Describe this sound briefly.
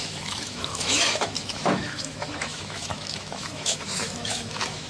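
Fingers mixing rice and dal on a brass plate.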